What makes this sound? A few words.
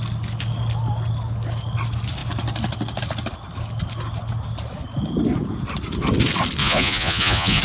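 dog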